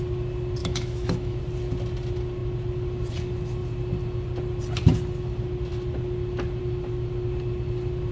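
A steady low hum with a few short metallic clicks and knocks of hand tools at a high-pressure fuel pump being pried apart; the sharpest knock comes about five seconds in.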